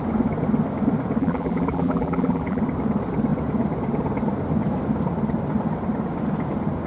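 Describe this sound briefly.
Steady low rumble of the 203 m wood chip carrier AURORA LIGHT passing close by: its engine drone and the wash along its hull, even throughout with no distinct events.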